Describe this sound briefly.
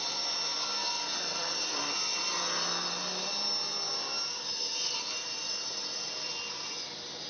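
Table saw ripping a narrow strip off a hardwood board fed along the fence with a push stick, with steady blade-cutting noise.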